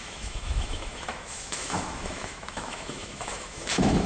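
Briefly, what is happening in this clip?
Footsteps and handling clatter in a workshop: irregular knocks and taps.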